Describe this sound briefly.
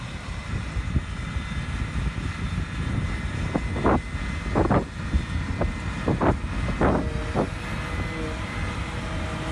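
Massey Ferguson 7720S tractor working a JF FCT1050 trailed forage harvester, engine and forager running steadily and growing louder as the outfit comes closer.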